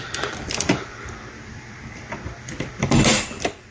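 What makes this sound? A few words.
cooler push pin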